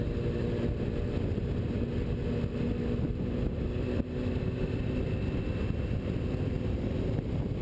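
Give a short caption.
A vehicle engine running steadily under way, its pitch drifting slowly up and down, over a loud continuous rumble of wind and road noise.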